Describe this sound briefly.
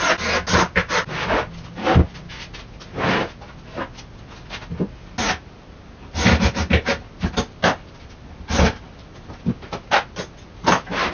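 Cabinet assembly in a wood shop: plywood panels and tools knock and clatter on the workbench again and again.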